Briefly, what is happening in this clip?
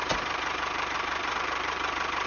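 Tractor engine running steadily.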